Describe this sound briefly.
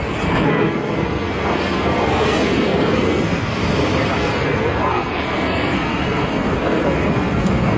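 Jet airliner engines at high power during takeoff, a steady roar throughout.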